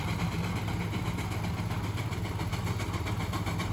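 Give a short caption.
An engine running steadily at an even speed, with a fast, dense firing rhythm.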